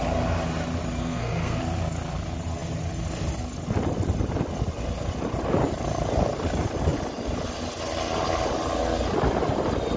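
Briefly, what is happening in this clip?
Police helicopter running with a steady high turbine whine.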